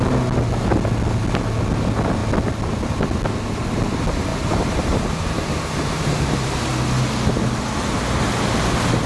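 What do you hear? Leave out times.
Motorboat engine running steadily at speed, with wind buffeting the microphone and water rushing in the boat's wake.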